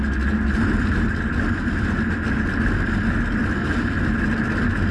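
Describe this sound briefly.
Big-tire drag car's twin-carburetor race engine idling loud and steady, heard from right above the engine.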